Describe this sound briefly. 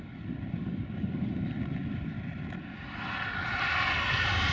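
Distant rumble of an intermodal freight train running away down the line.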